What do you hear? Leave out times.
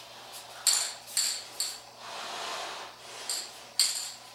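Aerosol spray can of paint being shaken, its mixing ball rattling in quick clicks.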